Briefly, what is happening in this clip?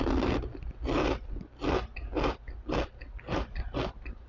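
Crisp fried pork rind (pork chicharon) being bitten and chewed.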